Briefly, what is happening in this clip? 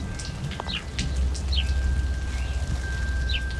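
Ambient soundscape of a low rumble and a rain-like hiss.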